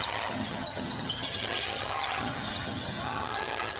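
Basketball game noise on a hardwood court: the ball bouncing as it is dribbled, short high sneaker squeaks, and a steady murmur of the arena crowd.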